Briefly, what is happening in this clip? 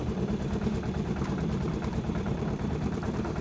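Diesel engine of a concrete mixer running steadily at a constant speed, with a few short sharp knocks now and then.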